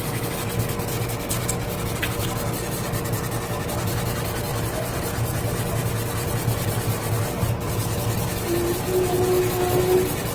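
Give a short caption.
Drawing paper rubbed with a shader, blending pencil shading into a sketch: a continuous soft rubbing.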